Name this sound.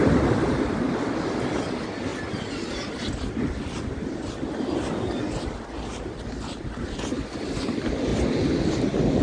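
ocean surf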